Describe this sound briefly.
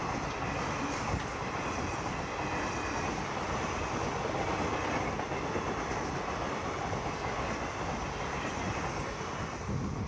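Passenger train running through a level crossing.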